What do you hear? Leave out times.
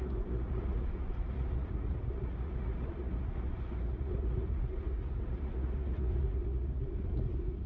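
Wind buffeting the microphone and the rumble of a bicycle's tyres rolling along a paved bike path, with a steady hum underneath and occasional light clicks.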